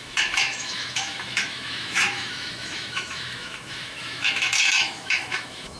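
Steel carport frame tubes clinking and knocking against each other as they are fitted together. There are scattered light clinks, then a louder cluster of rattling clinks about two-thirds of the way through.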